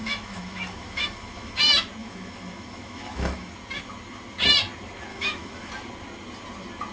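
Zebra finch calls: short nasal calls repeated at irregular intervals, about ten of them, the two loudest and longest about one and a half and four and a half seconds in.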